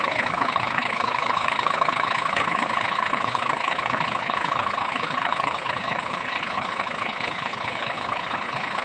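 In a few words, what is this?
machinery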